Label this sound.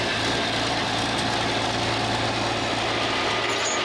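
tractor engine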